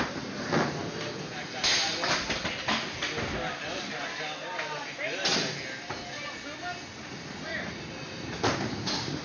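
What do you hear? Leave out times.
Skateboards rolling and clacking on wooden ramps and ledges in a large hall, with repeated sharp board impacts from pops, grinds and landings. Underneath runs the steady chatter of a watching crowd.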